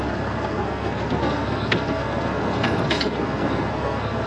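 Heavy truck diesel engine running steadily at idle, with a few light clicks about two and three seconds in.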